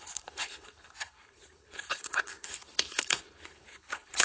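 Aluminum Shaper Sheet foil crinkling and crackling as it is peeled off a two-part epoxy resin casting. The resin is still soft, not fully cured, and sticks in places. The crackles come irregularly and are busiest past the middle and again near the end.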